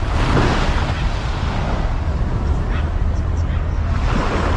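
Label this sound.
ocean waves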